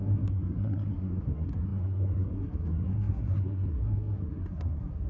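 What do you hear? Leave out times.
Steady low rumble of road and engine noise inside a vehicle's cabin at highway speed.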